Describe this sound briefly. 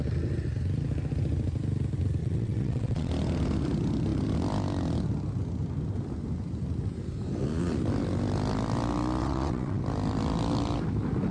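Dirt bike engines running at road speed, the revs rising and falling several times as the riders accelerate and back off.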